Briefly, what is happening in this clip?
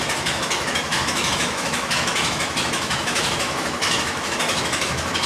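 Large antique farm tractor engine running steadily at a loud, even idle.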